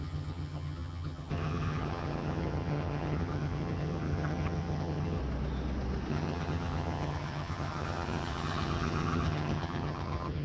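Ford F-350 pickup idling with a steady low hum while it warms up. A louder rushing noise lies over it from about one and a half seconds in until near the end.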